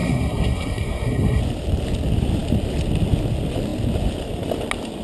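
Mountain bike rolling along a dirt trail: a steady low rumble of tyres and frame vibration, with wind on the microphone. One sharp click comes about five seconds in.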